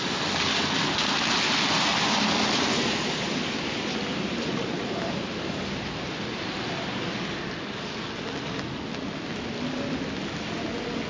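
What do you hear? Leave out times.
Steady rain falling on a wet city street.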